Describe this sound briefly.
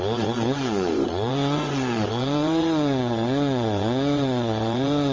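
Two-stroke chainsaw cutting through a felled teak log.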